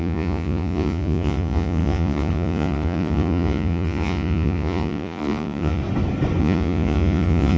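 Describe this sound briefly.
A rake of BR Mark 1 passenger coaches rolling slowly past, with a steady rumble and the wheels clicking over rail joints.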